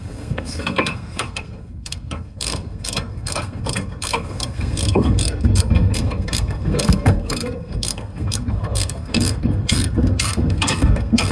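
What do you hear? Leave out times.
Hand ratchet wrench clicking in quick, uneven runs as a bolt is turned, the pawl ticking over on each return stroke.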